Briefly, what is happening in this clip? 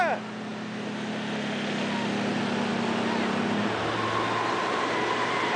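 Pickup truck engine held at high revs under heavy load, its rear tyres spinning in loose sand with a steady rushing spray of dirt.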